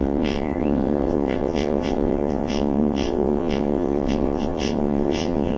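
Egyptian geese calling harshly, many short honks and cackles in quick, irregular succession: the aggressive calling of a fight between two geese.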